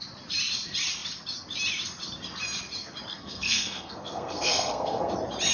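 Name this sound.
bird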